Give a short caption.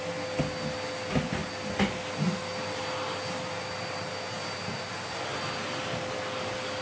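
Canister vacuum cleaner running steadily, a constant hum with a held tone, as its floor nozzle is pushed over the floor. Scattered short knocks and clacks break in at irregular moments.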